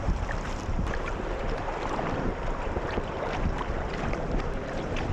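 Wooden Greenland paddle strokes splashing and dripping beside a sea kayak, under a steady rush of wind on the microphone.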